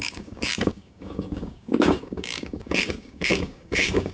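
Hand tool worked on a motorcycle front brake caliper in short repeated metallic strokes, about two a second, as the caliper's pins are lined up and fitted.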